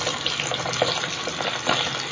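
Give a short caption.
Prawns deep-frying in hot oil in a wok.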